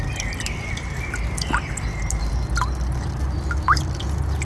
tropfender wasserhahn eines beckens zur befüllung von gießkannen
dropping tap of a small basin to fill watering cans
the city, the country & me: april 19, 2009
Germany, 24 April 2009, ~15:00